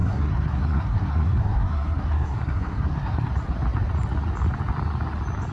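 Large fan of an Air Choice 2000 CFM evaporative air cooler blowing, its airflow rushing straight onto the microphone as a loud, low, uneven rumble.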